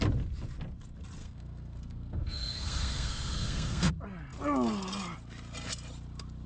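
Cordless drill driving a screw up through a metal bracket into a wooden floor beam. It runs steadily with a thin high whine for about a second and a half and stops abruptly. A brief sliding vocal sound follows.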